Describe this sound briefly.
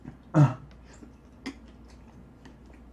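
A few sharp clicks of chopsticks against dishes.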